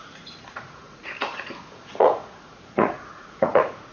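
Water being gulped from a plastic bottle: about four short swallows in the second half, after a quiet start.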